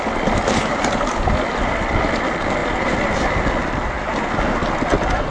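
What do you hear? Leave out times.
Electric mountain bike being ridden: steady tyre and rolling noise with many small clicks and rattles from the bike, and wind on the microphone.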